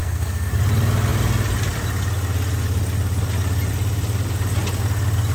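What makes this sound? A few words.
engine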